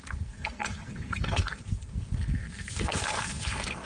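Wet squelching and sloshing of bare feet and hands in shallow paddy mud and water, with scattered sharp little clicks and a denser wet patch about three seconds in.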